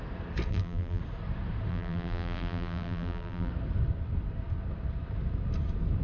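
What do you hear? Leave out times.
Wind buffeting the microphone of a camera riding along on a road bicycle, a constant low rumble.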